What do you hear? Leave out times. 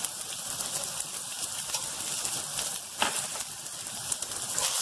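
Ginger slices, minced garlic and dried chilies sizzling in hot oil in an iron wok, a steady hiss.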